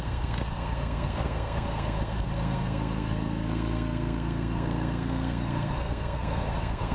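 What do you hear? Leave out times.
V-twin motorcycle engine heard from the rider's seat.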